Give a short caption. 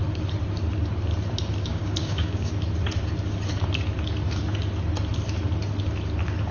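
Two cats eating from a metal bowl: many quick, irregular chewing and lapping clicks, over a steady low hum.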